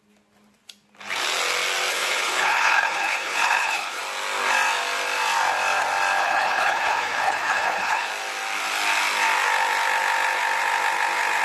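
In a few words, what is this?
jigsaw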